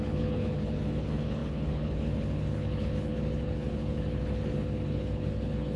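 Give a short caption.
Steady mechanical hum of a running motor, with several steady tones and no change in pitch or level.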